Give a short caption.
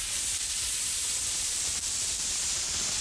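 Burning emergency road flare giving a steady fizzing hiss, swung from side to side.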